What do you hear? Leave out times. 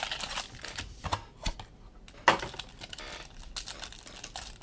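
Trading card packs torn open and cards handled: wrappers tearing and crinkling, and cards rubbing and sliding against each other, with scattered sharp clicks.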